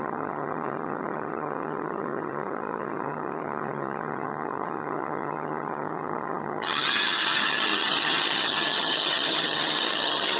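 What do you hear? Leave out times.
Small geared DC motors of a four-wheel-drive robot car whirring steadily as it drives.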